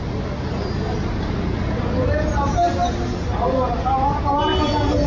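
Street ambience: a steady low traffic rumble with people talking in the background, the voices becoming clearer in the second half.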